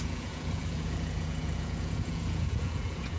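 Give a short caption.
Car engine idling: a steady low hum.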